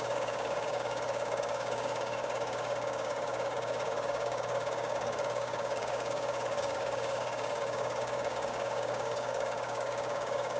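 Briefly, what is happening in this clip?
Home-movie film projector running steadily: an even, unbroken mechanical running noise from the projector's motor and film transport, the only sound on an otherwise silent film.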